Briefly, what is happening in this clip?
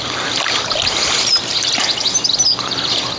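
Water lapping and trickling close to the microphone, which is held just at the river's surface.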